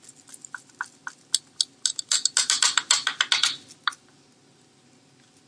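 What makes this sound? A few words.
Petri dish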